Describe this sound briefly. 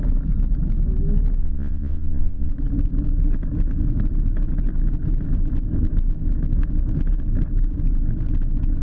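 An 8 mph electric mobility scooter driving over tarmac, heard from on board. Its motor and drivetrain give a steady low hum with a faint whine, over tyre noise and constant small rattles from the body.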